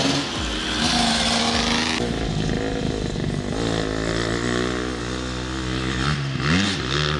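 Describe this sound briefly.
Dirt bike engine revving hard, its pitch climbing and dropping back several times as the throttle opens and closes and it shifts gears.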